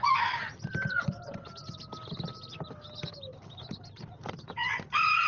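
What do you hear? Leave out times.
Baby chicks peeping throughout.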